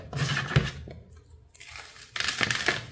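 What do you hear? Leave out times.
Hands crushing and crumbling a dyed gym-chalk reform block: irregular crunches and crackles with soft, powdery crumbling, broken by two short pauses.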